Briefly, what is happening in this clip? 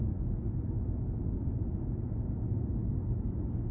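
A car being driven.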